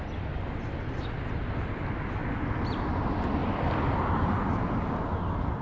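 A car passing on a residential street: its tyre noise swells to a peak about four seconds in and then eases, over a steady low rumble. A few faint, short high chirps.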